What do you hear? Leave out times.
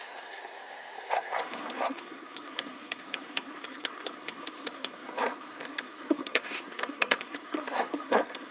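Small metal earrings, findings and cardboard earring cards being handled on a table while packing jewelry orders.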